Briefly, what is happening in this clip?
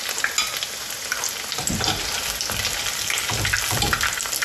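Hot oil sizzling and crackling in a pan after deep-frying cauliflower, with a spoon stirring and scraping in it and a few low knocks.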